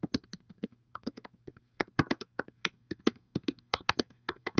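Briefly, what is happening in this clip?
Typing on a computer keyboard: quick runs of key clicks with two brief pauses, over a faint steady low hum.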